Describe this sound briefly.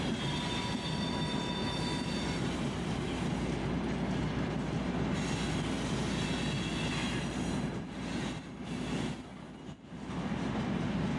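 TGM4 diesel-hydraulic shunting locomotive running as it hauls a freight train past, with the wagons rolling over the rails in a steady rumble.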